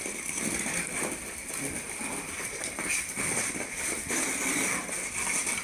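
Ice skate blades scraping and tapping on an iced-over yard, in faint irregular strokes, with a dog's paws scuffling on the ice alongside.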